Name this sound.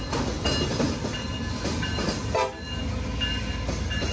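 freight train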